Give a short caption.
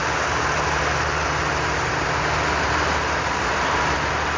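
Diesel locomotive engine running steadily as it draws slowly forward with its coaches, under a steady hiss of steam from a standing steam tank locomotive.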